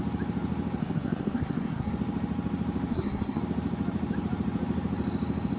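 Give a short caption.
A steady low mechanical hum, like an idling engine, runs unbroken with no speech while a crowd stands in a silent tribute.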